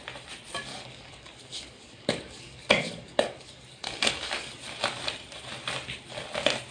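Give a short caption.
Hands crushing and crumbling dyed gym chalk blocks into loose chalk powder: dry, irregular crunching with frequent sharp snaps as chunks break apart.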